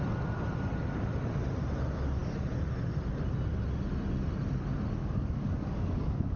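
Steady rush of wind and road noise from a moving car, picked up by a camera mounted on the outside of the car.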